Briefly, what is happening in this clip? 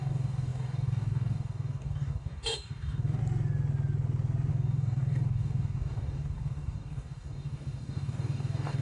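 A small motorcycle running along a road, heard from the pillion seat, with heavy wind rumble on the microphone.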